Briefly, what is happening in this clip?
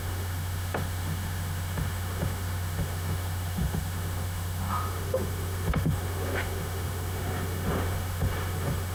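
Steady low electrical hum, with a few short knocks and clicks scattered through it.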